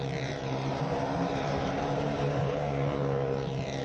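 Motorcycle engine running steadily at a near-constant pitch as the bike circles the wall of a well-of-death drum.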